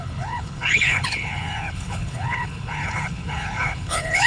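High-pitched animal calls: many short, level notes with slight rises and falls, several overlapping, and a louder rising call near the end, over a steady low hum.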